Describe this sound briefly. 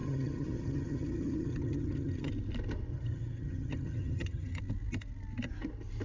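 A cyclocross bike ridden over rough ground: a steady low rumble of wind and tyres on the microphone.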